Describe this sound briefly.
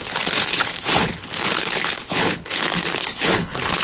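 Two slimes in turn. First, hands squish glossy, clear green slime in a glass bowl, with quick wet clicks and squelching pops. After a short break, hands squeeze and knead a yellow slime packed with small foam beads, a dense crackling crunch that comes in waves as the beads are pressed.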